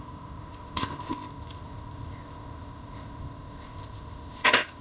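Spring-loaded pattern notcher snapping shut once with a sharp click near the end as it punches a tiny hole in a folded pattern piece; a fainter click about a second in as the tool is handled.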